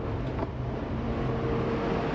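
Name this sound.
diesel train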